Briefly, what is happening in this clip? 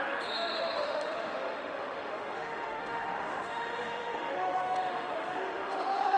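Basketball game sounds in a gymnasium: a ball dribbling and bouncing on the hardwood, shoes squeaking, and the steady chatter and shouts of players and a crowd.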